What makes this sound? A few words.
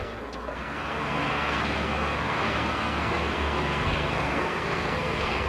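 vehicle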